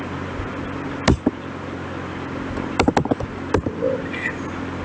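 Computer keys being pressed: one sharp click about a second in and three more close together around three seconds in, over a steady low electrical hum.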